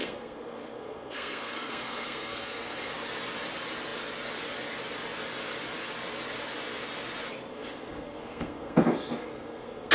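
Aerosol cooking spray hissing steadily into a frying pan for about six seconds, starting and stopping abruptly. A few sharp knocks follow near the end.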